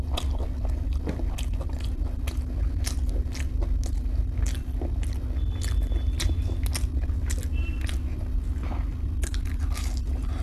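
Close-miked biting and chewing of crisp fried momos: many sharp, irregular crunches and mouth clicks over a steady low hum.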